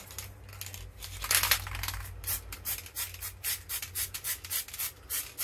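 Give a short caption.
An aerosol can of hologram glitter spray paint: one longer hiss.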